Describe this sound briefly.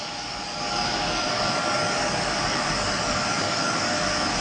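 Steady hiss and hum of running plastic extrusion line machinery, with a few faint steady whining tones.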